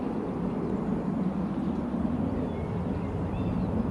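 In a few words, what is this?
jet engine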